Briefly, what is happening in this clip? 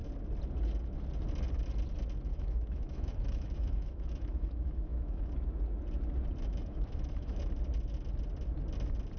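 Hyundai Galloper 4x4 driving along a rough dirt desert track: a loud, steady, heavy rumble of engine and tyres on the rutted ground.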